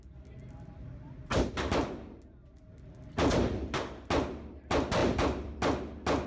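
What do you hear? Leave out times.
Rifle shots fired at an indoor shooting range, about fifteen in uneven quick strings with short pauses between them, each shot echoing briefly off the range walls.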